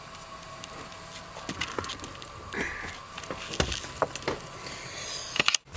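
Irregular clicks, snaps and knocks as LED-strip wiring and connectors are handled and the camera is moved about inside a car, over a faint steady hum. The sound cuts off abruptly near the end.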